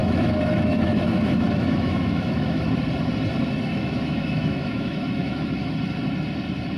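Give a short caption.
LDH1250 diesel-hydraulic shunting locomotive passing close by.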